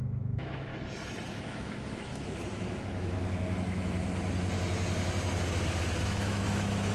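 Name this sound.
jet ski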